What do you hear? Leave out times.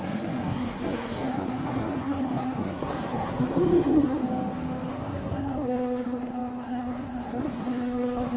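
Traction lift car travelling through its shaft at full speed, heard from on top of the car: a steady mechanical rumble and rattle with a running motor hum.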